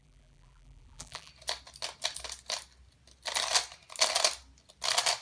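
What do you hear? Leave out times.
Aoyan Skewb puzzle turned at speed during a timed solve.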